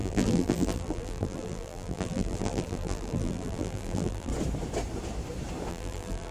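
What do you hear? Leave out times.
Indian Railways passenger train pulling out of a station: coach wheels clattering irregularly over rail joints and points above a steady rumble of the rolling coach.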